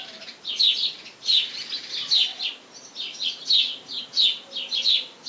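Swallows chirping: short, bright chirps repeating about twice a second, some coming in quick pairs.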